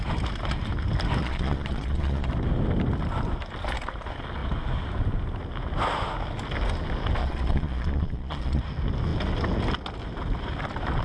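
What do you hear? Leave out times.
Wind buffeting the camera microphone on a Bergamont Big Air 6.1 downhill mountain bike running fast down a dirt trail. Under it are the steady rumble of the tyres on dirt and stones and frequent clattering knocks from the bike's chain and frame over bumps.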